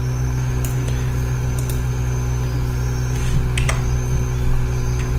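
A few scattered computer keyboard and mouse clicks over a steady low electrical hum.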